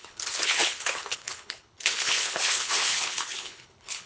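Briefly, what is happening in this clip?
Thin plastic crinkling as a strip of small bags of diamond-painting drills is handled and spread out over a canvas in clear plastic film.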